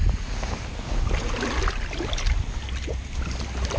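Wind buffeting the microphone, with faint sloshing and small splashes of shallow pool water as a person wades through it.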